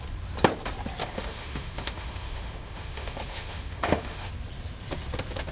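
Scattered sharp clicks and knocks, the loudest about half a second in and another about four seconds in, over a low steady rumble.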